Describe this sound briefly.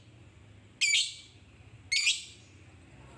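Fischer's lovebird giving a long, fast chattering trill.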